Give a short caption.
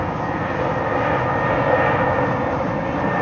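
Jet airliner passing low overhead on approach, its engines a steady rumble with a thin high whine that sinks slowly in pitch.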